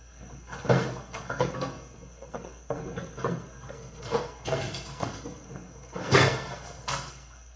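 Irregular knocks and clatter of kitchen items being handled, like cupboard doors, bowls and utensils, with the loudest knock about six seconds in and two sharp clicks near the end.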